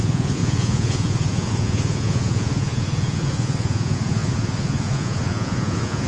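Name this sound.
vehicle engine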